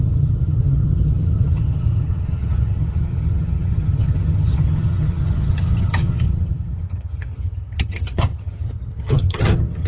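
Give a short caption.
Cabin noise of a 1986 Jeep Grand Wagoneer with its AMC 360 V8 while driving: a loud, steady low rumble.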